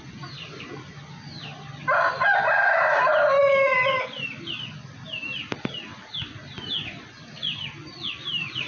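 A rooster crowing once, a call of about two seconds starting about two seconds in, over quick, repeated chirps of small birds.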